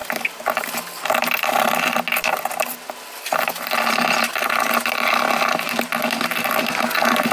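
Light rustling and many small clicks as small screws and star washers are handled and set into a plastic transducer mount, with a brief lull about three seconds in.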